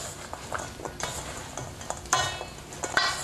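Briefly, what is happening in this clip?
Chopsticks stirring dried ginger slices and jujube pieces in a metal mixing bowl, clattering and scraping against the bowl with sharp clinks.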